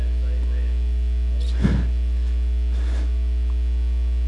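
Steady electrical mains hum with its evenly spaced overtones, running at an even level. Two faint, brief sounds come about two seconds and three seconds in.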